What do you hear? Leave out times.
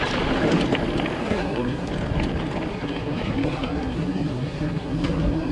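Wind buffeting a handlebar-mounted GoPro's microphone, with a mountain bike's tyres rumbling over a dirt trail on a fast downhill run.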